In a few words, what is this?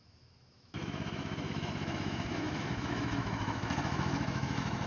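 mini bike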